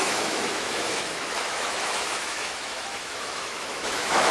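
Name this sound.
ocean waves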